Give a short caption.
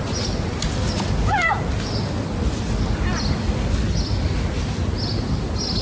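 Outdoor birdsong: short high chirps repeating irregularly.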